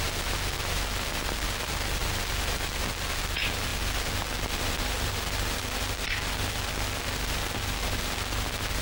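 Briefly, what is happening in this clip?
A steady low hum and faint hiss, the background noise of an old film soundtrack.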